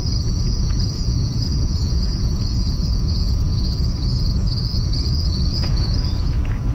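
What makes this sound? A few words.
insects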